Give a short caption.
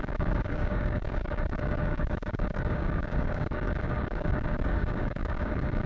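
Loud, steady wind rush on the microphone while riding an electric scooter at speed, with a steady whine held underneath.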